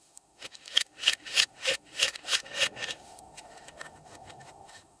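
Hands handling slime: a quick run of sharp clicks and pops, about three a second, for some two seconds, then a softer steady rustle.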